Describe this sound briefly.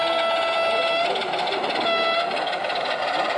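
O-scale model diesel locomotive sounding its horn.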